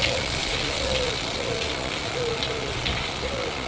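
A pigeon cooing faintly: a run of short, soft low coos, about two a second.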